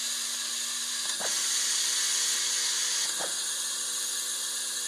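Vibratory bowl of a DTI Model 5000 automatic screw feeder running: a steady electric hum under a dense metallic hiss of screws rattling in the bowl, with two brief swishes about two seconds apart.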